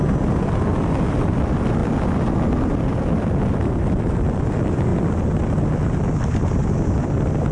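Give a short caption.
Onboard sound of a Caterham CSR260 at racing speed: its four-cylinder engine running under load beneath heavy wind rush over the open cockpit. Steady throughout, with the engine pitch rising faintly a few times.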